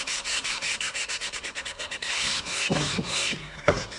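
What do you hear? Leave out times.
Rough sandpaper rubbed by hand along the fin root edges of a fiberglass rocket body tube, in rapid back-and-forth strokes that roughen the surface so epoxy will grip.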